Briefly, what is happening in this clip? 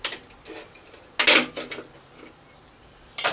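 Parts of a Briggs and Stratton mower engine being worked loose and handled as the gas tank and cover come off: scattered clicks and knocks.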